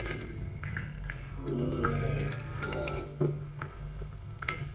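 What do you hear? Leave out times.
Wet squelching and clicking of hands handling butterflied milkfish in a soy-and-vinegar marinade in a pan.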